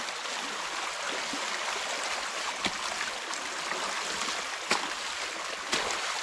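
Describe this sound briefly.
Creek water rushing steadily through a torn-out beaver dam.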